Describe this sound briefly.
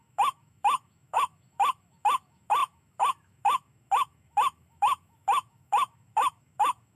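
Recorded white-breasted waterhen calls played through a small speaker as a lure.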